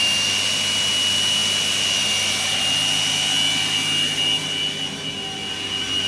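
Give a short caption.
Pratt & Whitney JT8D turbofan on a Boeing 737-200 being dry motored by its air starter, with no fuel.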